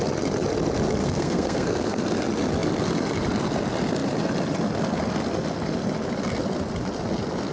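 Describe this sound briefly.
Great Northern Class 387 electric multiple unit arriving into the station.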